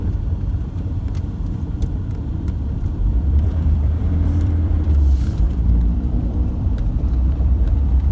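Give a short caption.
Engine and road noise heard inside a moving vehicle's cabin: a steady low rumble, with the engine note rising and falling several times as it takes the bends.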